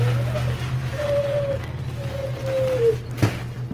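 A dog whining in four thin, high, drawn-out whimpers that rise and fall, over a low steady hum. There is a single sharp knock near the end.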